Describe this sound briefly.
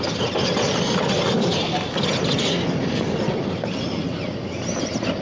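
Radio-controlled monster trucks running, their electric motors and geartrains whining and rising and falling in pitch with the throttle, with a few sharp knocks as the trucks hit the ramps and dirt.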